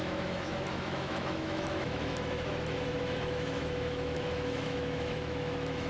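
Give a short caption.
City bus running on the road, heard from inside the cabin near the front.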